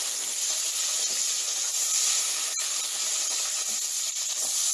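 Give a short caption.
French fries deep-frying in a pot of hot oil: a steady sizzling hiss as the oil bubbles hard around the freshly added raw potatoes.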